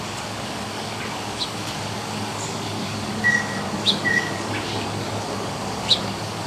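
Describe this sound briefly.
Small songbirds chirping.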